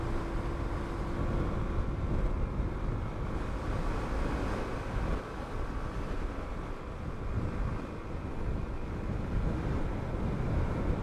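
Motorcycle riding at road speed: wind rushing and buffeting over the microphone on top of a steady engine and road noise.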